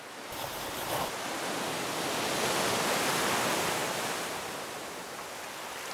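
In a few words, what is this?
ocean waves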